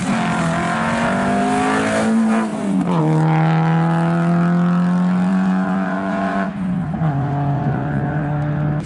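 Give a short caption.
Historic rally car engines revving hard at a stage start line.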